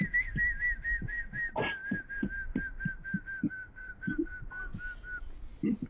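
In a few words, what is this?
whistle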